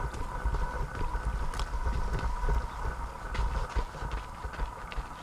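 Wind buffeting the camera microphone of a runner moving along a dirt trail: a heavy, uneven low rumble, with a faint steady high whine underneath.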